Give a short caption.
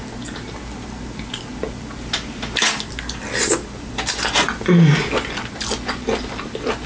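Close-miked eating: chewing and lip smacking of buttery shrimp and lobster, with scattered small wet clicks from fingers picking at the food.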